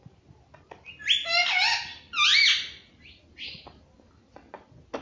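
Indian ringneck parakeet calling: a cluster of loud, rising-and-falling calls starting about half a second in, then a shorter call, with a few sharp clicks near the end.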